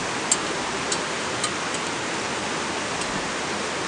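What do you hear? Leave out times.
Steady rush of a river flowing, with a few scattered sharp clicks.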